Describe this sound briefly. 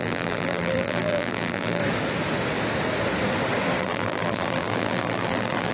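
Steady rush of a stream running over rocks in rapids.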